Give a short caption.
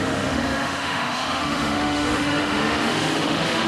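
Several Super 1600 class off-road racing buggies running hard on a dirt track, their engines overlapping, with pitch rising and falling as they rev and pass.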